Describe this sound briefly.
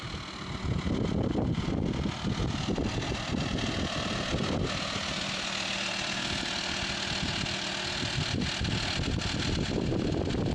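Wind buffeting the microphone over the steady running of an engine.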